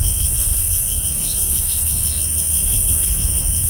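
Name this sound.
insect chorus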